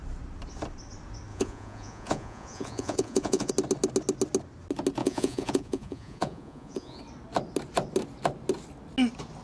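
Car seatbelt being yanked: the webbing jerks against the locked retractor, which clicks and ratchets, with a quick even run of clicks about two and a half seconds in and scattered clicks later. The belt will not pull out because it is being tugged too hard.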